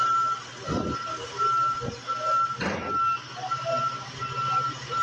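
An armoured truck's reversing alarm beeping evenly, a bit more than once a second, over the steady low hum of its diesel engine, with a few dull thumps.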